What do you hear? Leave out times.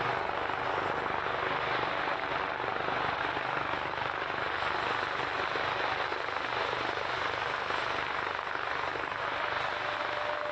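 Steady aircraft engine noise at an airport.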